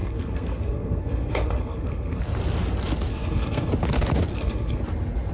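Handling noise from hands gripping a bunch of sunflower stems close to the microphone: faint rustling over a low rumble, a single soft tap about one and a half seconds in and a quick cluster of knocks about four seconds in.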